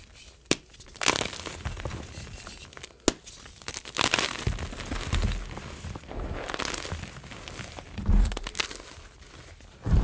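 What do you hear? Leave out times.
Gym chalk blocks and loose chalk powder crushed by hands in a bowl.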